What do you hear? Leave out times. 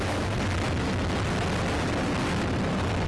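Intercontinental ballistic missile launch: loud, continuous roar of the rocket motor.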